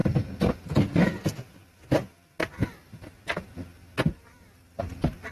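Cardboard carton being unpacked: packing tape peeled and torn off and the flaps pulled open, a run of short, sharp scrapes and crackles with brief pauses between them.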